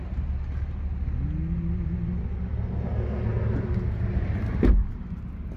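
Power liftgate of a 2019 Cadillac XT5 whirring open, a faint motor whine rising in pitch, then a single sharp thump near the end.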